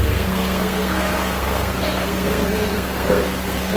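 A bee buzzing faintly around borage flowers: a steady low hum.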